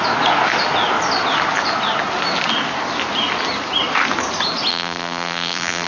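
Songbirds singing: many short, high chirps that fall in pitch, overlapping one another, over a steady outdoor hiss. A single sharp knock about four seconds in.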